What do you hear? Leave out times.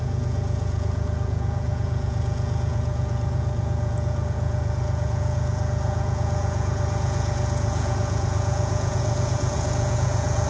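Union Pacific diesel freight locomotives approaching: a steady low engine rumble that grows gradually louder as the train draws near.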